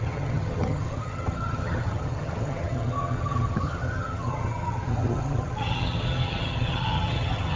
Captação no Hospício. Residência Universitária - Hospício. Residência Universitária
Captação feita com base da disciplina de Som da Docente Marina Mapurunga, professora da Universidade Federal do Recôncavo da Bahia, Campus Centro de Artes Humanidades e Letras. Curso Cinema & Audiovisual. CAPTAÇÃO FOI FEITA COM UM PCM DR 50. RESIDÊNCIA UNIVERSITÁRIA HOSPÍCIO EM CRUZ DAS ALMAS-BAHIA.
Bahia, Brazil